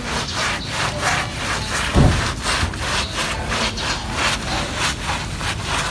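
A brush scrubbing a wet, soapy dog's coat in quick, rhythmic rubbing strokes, about three to four a second. A single dull thump comes a little past one and a half seconds in.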